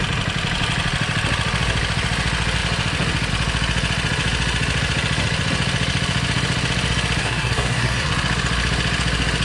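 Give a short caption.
Single-cylinder 13 hp Predator engine driving a Backwater Swomp Lite longtail mud motor, running steadily under way.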